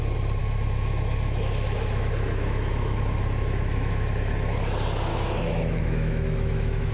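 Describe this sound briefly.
BMW touring motorcycle engine running under way, recorded from the saddle.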